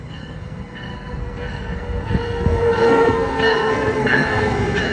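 Amtrak ACS-64 electric locomotive and its passenger cars passing close by at speed. The sound grows louder about two to three seconds in as the locomotive comes alongside, with a steady whine over the rush of the train.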